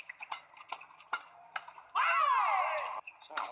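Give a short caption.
Badminton match sound heard through a TV broadcast with a thin, tinny tone and no low end: sharp clicks of rackets hitting the shuttlecock during rallies, brief gliding squeaks, and short swells of crowd cheering and applause between points.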